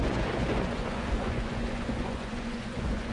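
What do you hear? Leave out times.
Steady rain of a thunderstorm.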